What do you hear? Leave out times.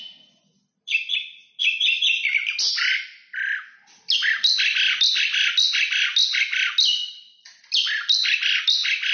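Asian pied starling singing.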